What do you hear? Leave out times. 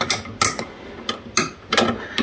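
Irregular light clicks and taps of a small wrench and flathead screwdriver being fitted to a #10 machine screw and nut.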